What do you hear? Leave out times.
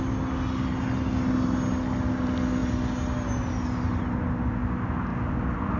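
FMS 50 mm electric ducted fan on a model jet whining high in the sky.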